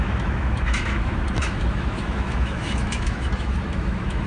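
Steady low rumble of a car moving slowly in city traffic, heard from inside the cabin, with a few faint clicks.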